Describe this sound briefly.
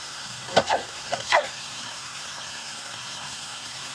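Water running steadily from a faucet into a concrete utility sink.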